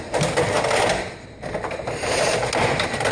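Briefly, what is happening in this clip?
Irregular clicks, taps and rattles of copper wires and a screwdriver knocking against the breakers and metal enclosure of an electrical panel as wires are worked in.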